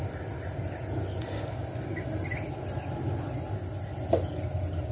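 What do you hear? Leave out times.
Insects calling with one unbroken high-pitched trill over a low steady rumble.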